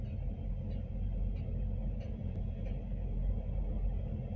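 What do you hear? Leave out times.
Heavy diesel truck engines idling, a steady low rumble heard from inside a truck cab, while a cabover tractor-trailer backs up slowly.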